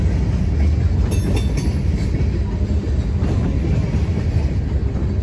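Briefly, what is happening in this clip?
Freight train of tank cars and gondolas rolling past: a steady heavy rumble of the cars, with the wheels clicking and clattering on the rails at irregular intervals.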